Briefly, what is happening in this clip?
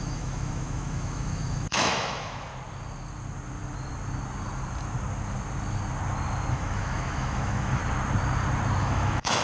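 Three single revolver shots fired with black-powder blanks for mounted shooting. Each is a sharp crack with a short echo.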